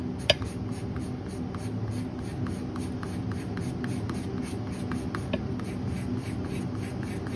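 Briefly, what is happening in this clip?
Colored pencil scratching over toned tan mixed-media paper in short, quick back-and-forth strokes as fur is laid in.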